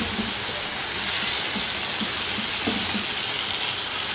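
Potato cubes and eggplant slices sizzling steadily in hot oil in a non-stick frying pan as they are stir-fried with spices.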